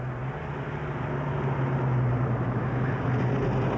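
A 1950s Sunbeam saloon car's engine running steadily as the car drives closer, the sound growing steadily louder as it approaches.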